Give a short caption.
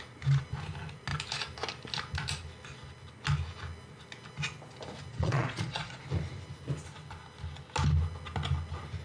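Hard plastic clicking and tapping as a replacement motor arm is worked into a Hubsan Zino 2 Plus drone's body.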